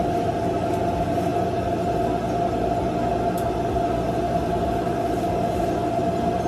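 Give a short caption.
Steady machine drone of equipment running inside a food trailer, with a constant mid-pitched whine over a low rumble.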